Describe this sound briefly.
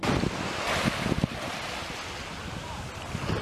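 Beach ambience: waves washing ashore and wind buffeting the microphone, with the sound changing abruptly between louder and quieter stretches several times as the footage cuts.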